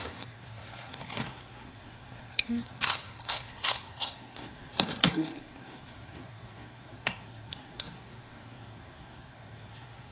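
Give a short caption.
Eating sounds from a bowl of bakso.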